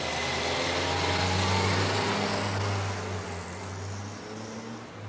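A car driving past, its engine hum and tyre noise swelling to a peak about one and a half seconds in and then fading as it moves away.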